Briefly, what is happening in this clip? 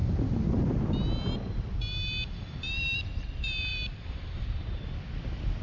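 Wind rushing over the microphone of a paraglider in flight.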